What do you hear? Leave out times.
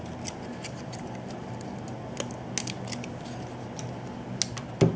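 Scattered small metal clicks and handling noise from a Meopta Optineta 35mm camera held with its back open while film is threaded across the gate onto the spools. The clicks come irregularly.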